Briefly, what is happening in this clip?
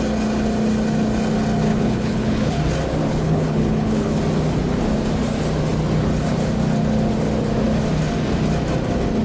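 Roller polishing machine for cutlery running steadily as forks clamped in a jig are worked against its rollers.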